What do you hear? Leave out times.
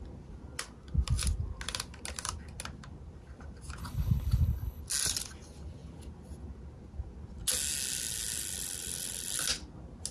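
Small clicks and knocks of a Linhof leaf shutter on a Carl Zeiss Sonnar 180mm f/4.8 lens as it is handled and its settings are moved.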